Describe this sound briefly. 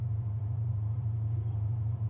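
Steady low hum of a ship's engine machinery, running at an even level with no change in pitch.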